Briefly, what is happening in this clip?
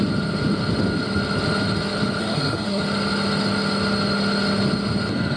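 Diesel engine of a Joint Light Tactical Vehicle running steadily, a loud continuous rumble with a steady hum.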